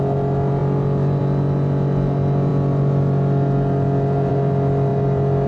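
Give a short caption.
Porsche 911 flat-six engine running at steady, moderate revs.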